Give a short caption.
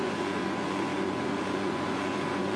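Gas-fired forced-air 'rocket' space heater running: a steady, noisy roar of fan and burner with a constant hum and no change in level.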